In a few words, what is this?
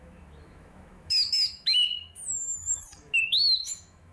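thrush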